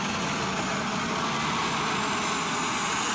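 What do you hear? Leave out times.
Turbine engine of a Carf F-100 Super Sabre radio-controlled model jet in flight.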